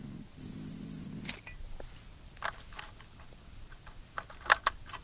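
Steel open-end wrench clinking against the metal fittings of a gauge panel's sender lines as it is worked loose: one sharp clink about a second in, then scattered light clicks and ticks. A short low hum comes before the first clink.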